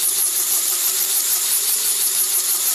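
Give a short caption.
Handheld angle grinder with an abrasive sanding disc grinding down a curved wooden handrail block, a steady high whine with a hiss of wood being abraded.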